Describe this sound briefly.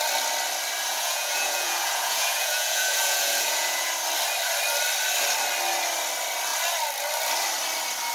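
Electric fillet knife running as it slices catfish fillet.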